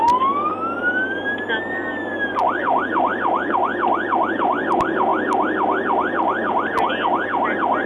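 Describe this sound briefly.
Police patrol car siren sounding over steady road noise.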